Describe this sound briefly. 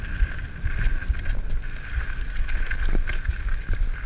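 A mountain bike ridden over a rough gravel and dirt track, picked up through a handlebar-mounted camera: a constant low rumble of vibration with frequent sharp rattles and knocks as the bike goes over bumps.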